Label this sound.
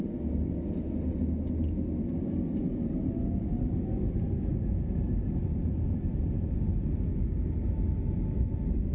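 jet engine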